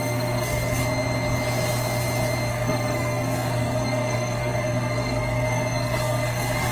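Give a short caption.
A steady machine hum holding fixed low and middle tones.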